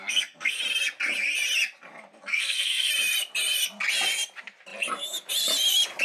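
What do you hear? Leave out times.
Young piglets squealing repeatedly in short high-pitched cries.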